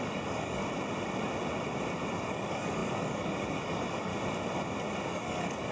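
Whitewater rapids rushing, a loud steady wash of churning river water.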